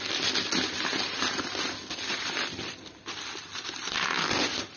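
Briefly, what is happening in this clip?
Bubble wrap crinkling and rustling as it is pulled open by hand, in uneven handfuls.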